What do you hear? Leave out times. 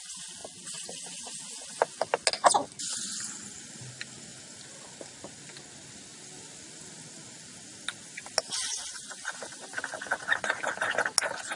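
Sliced onions hitting hot oil in an iron wok set up a loud sizzle that starts suddenly. It keeps sizzling, with flares and scattered clicks and scrapes of a metal spatula stirring in the pan.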